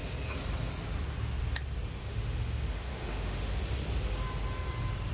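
Steady low background hum, with one sharp click a little under two seconds in as small steel shift-mechanism parts of a garden-tractor transmission are handled.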